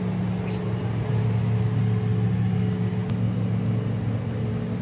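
Steady low hum of a private jet's cabin, with a few pitched tones held unchanged throughout. A light click sounds about a second in.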